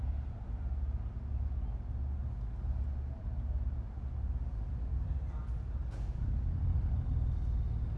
Gushan, Kaohsiung - Gushan-Qijin ferry